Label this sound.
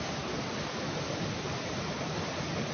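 waterfall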